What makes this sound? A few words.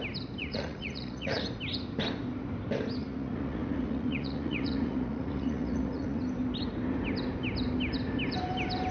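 crow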